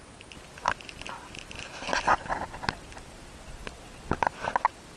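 Irregular sharp clicks and taps close to the microphone, scattered at first, then a quick run of louder ones near the end.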